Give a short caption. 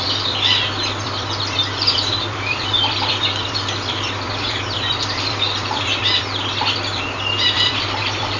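Newly hatched common quail chicks peeping: a dense, continuous stream of rapid, high-pitched chirps from several chicks at once, over a steady low hum.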